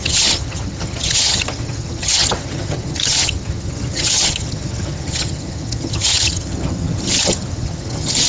This is the sound of me and Diana carding wool using teasels. In this recording we are sitting by the fireside in a non-centrally heated house, as people have done for thousands of years, using teasels to card (or organise) some raw wool fibres. I think we were using Herdwick fibres for this activity; you can hear the scratchy tines of the teasels, but also the grip and sturdiness of the Herdwick fibres. Of course you can also hear the low steady comforting drone of the fire, also.
Windermere, Cumbria, UK